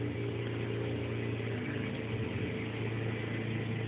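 Room tone: a steady low hum with a faint hiss, unchanging throughout.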